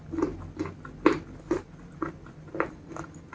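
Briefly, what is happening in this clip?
Close-miked crunching as broken slate pieces coated in red paste are chewed.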